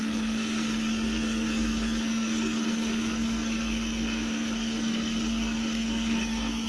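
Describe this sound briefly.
Boss electric mixer grinder running at a steady pitch, blending a liquid coconut shake in its steel jar.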